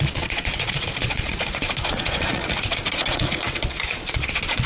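Dry sponge dabbed rapidly through a stencil onto paper on a table, a quick irregular run of soft taps.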